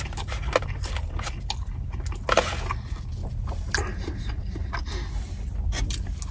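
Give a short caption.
A person chewing a mouthful of cheeseburger.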